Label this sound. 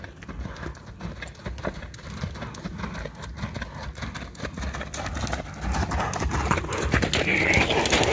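horse hooves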